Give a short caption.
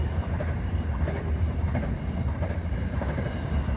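Aurizon freight train's wagons passing at speed: a steady rumble with wheels clattering over the rail joints throughout.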